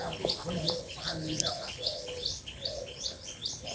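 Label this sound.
bird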